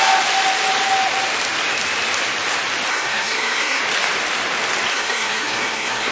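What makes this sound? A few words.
applause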